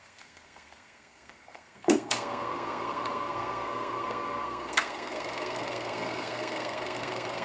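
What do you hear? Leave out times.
8 mm film projector being switched on: a sharp click.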